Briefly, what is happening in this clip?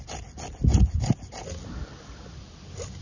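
Knife scraping the scales off a whole salmon in quick, rasping strokes.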